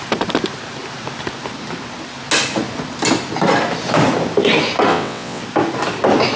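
Handling noise from a C6 Corvette hood being lifted off its hinges by one person: a few light clicks at first, then, from about two and a half seconds in, a run of short knocks and scrapes in quick succession.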